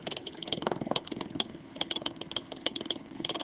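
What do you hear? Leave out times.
A wooden pestle pounding chili peppers in a mortar.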